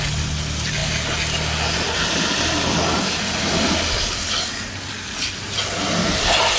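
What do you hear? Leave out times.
Water spraying from a hose onto an aluminum boat hull, rinsing off acid aluminum brightener.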